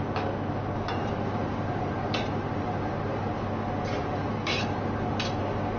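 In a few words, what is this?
spoon and pot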